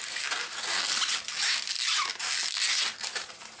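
Latex 260 modelling balloons being twisted and rubbed by hand while a pinch twist is made: a continuous rasping rub of latex, with many small creaks and a few short squeaks.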